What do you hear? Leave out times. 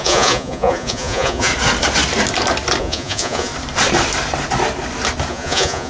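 Rustling and clicking of packaging and small parts from a power supply box being handled and sorted.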